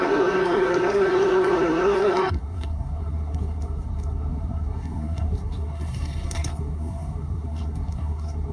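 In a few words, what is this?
spoon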